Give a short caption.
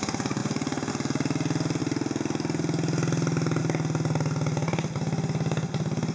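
The 5 hp Briggs & Stratton Model 14 single-cylinder engine of a 1949 Tiger PTD5 garden tractor running steadily under load while the tractor pulls a cart of passengers. Its rapid, even firing pulses continue throughout.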